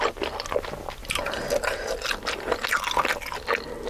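Close-up, wet chewing and mouth sounds of someone eating instant noodles in a thick spicy seblak sauce: irregular smacks and small clicks, with one sharper click about a second in.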